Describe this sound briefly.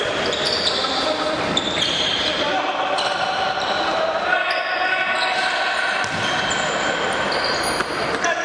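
Futsal players shouting and calling to each other, echoing in a large gym hall, with the ball's kicks and bounces thudding on the wooden floor.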